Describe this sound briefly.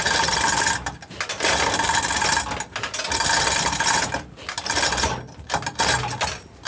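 Manual chain hoist on a gantry crane being hauled by its hand chain to raise a car engine.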